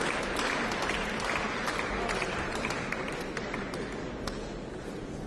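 Concert hall audience applauding, the clapping thinning and fading in the second half.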